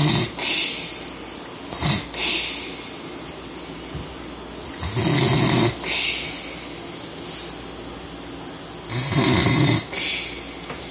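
A sleeping man snoring: a loud, rattling snore on each in-breath, followed by a short breathy out-breath. Three strong snores come about four to five seconds apart, with a weaker one about two seconds in.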